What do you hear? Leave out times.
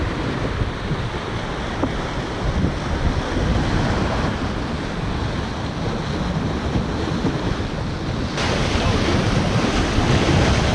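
Wind buffeting the microphone over the rush of water along the hull of a sailboat under way under spinnaker.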